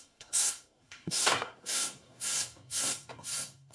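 Compressed-air paint spray gun fired in short hissing bursts, about two a second. A low steady hum comes in about halfway through.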